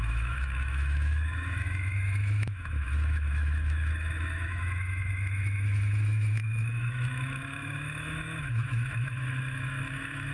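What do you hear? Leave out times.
Sports motorcycle engine heard onboard, accelerating away through the gears.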